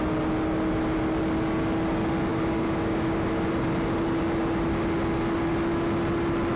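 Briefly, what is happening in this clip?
BMW S1000RR inline-four engine running at a steady highway cruise.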